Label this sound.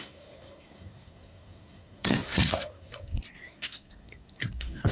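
phone handling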